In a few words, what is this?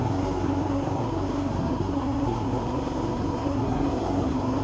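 lawn mower engine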